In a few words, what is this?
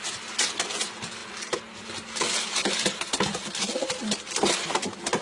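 pigeon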